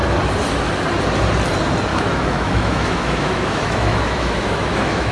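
Steady background noise, strongest at the low end, with no distinct single event.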